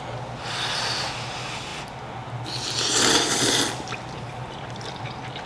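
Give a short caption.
Slurping of soupy spicy instant noodles: two noisy slurps.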